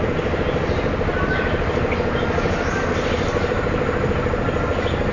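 Outdoor garden ambience: a few faint, short bird chirps over a steady buzzing hum and low rumble.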